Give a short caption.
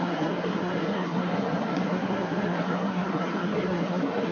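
Steady mechanical hum of a stationary electric regional train's air conditioning and auxiliary equipment, with a faint steady whine.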